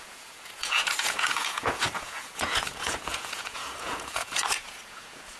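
Rustling and handling noise: a busy run of irregular clicks, scrapes and crinkles that starts about half a second in and stops about a second before the end.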